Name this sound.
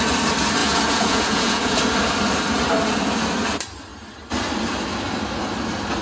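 freight train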